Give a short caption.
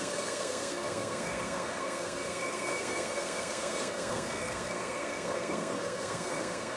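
Carpet extraction machine's vacuum running steadily through the cleaning wand as it is drawn over the carpet: a constant rushing whine with a high steady tone.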